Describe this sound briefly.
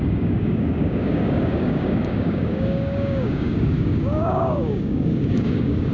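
Twin-engine jet airliner-type tanker, the Boeing KC-46A, on its takeoff roll: a steady, loud roar from its two Pratt & Whitney PW4062 turbofans at takeoff thrust as it accelerates down a wet runway.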